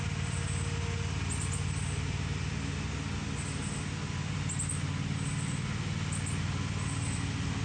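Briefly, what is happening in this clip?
Steady low machine hum, like an idling engine, runs throughout.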